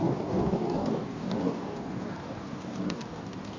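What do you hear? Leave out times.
Thunderstorm: low rolling thunder over steady rain with scattered drop ticks.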